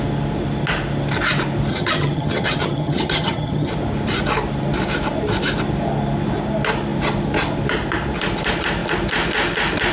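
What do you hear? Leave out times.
Kitchen knife chopping tomatoes on a plastic cutting board.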